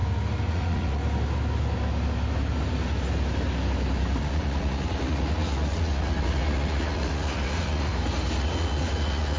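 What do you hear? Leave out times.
Air horn of a Norfolk Southern freight led by EMD SD40-2 6129 sounds a long, a short and a long blast for the grade crossing, over the steady low rumble of the diesel engines.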